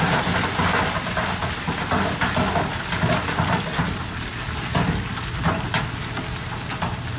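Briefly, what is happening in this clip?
Bulldozer's diesel engine running steadily while gravel crunches and clatters as it is pushed.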